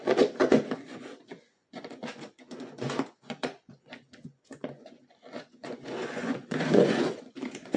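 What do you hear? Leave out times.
Cardboard and plastic packaging being handled and opened by hand: irregular rustling, crinkling and small clicks and taps.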